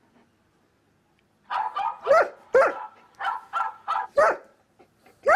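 German Shepherd dog giving a quick run of about nine short barks and yelps, some sliding up in pitch, starting about one and a half seconds in.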